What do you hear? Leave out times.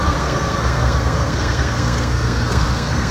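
Single-engine propeller plane (a Van's RV-9A) at full power on its takeoff run.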